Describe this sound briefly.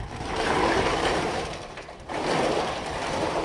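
A corrugated metal roof sheet being dragged and slid into place over metal roofing, scraping and rumbling in irregular swells with scattered knocks.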